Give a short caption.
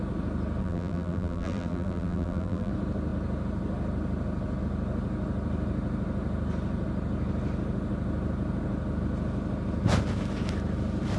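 Chevrolet Captiva diesel engine idling steadily at warm idle, heard from inside the cabin.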